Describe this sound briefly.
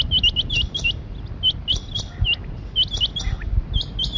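Rain quail calling: rapid, high, sharp notes repeated over and over in bursts, with short pauses between the bursts.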